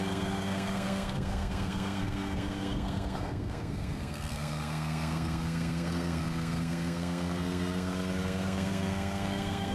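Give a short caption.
Yamaha two-stroke moped engine running at riding speed alongside a car, its pitch slowly rising and falling as the throttle changes, heard through the car's open window.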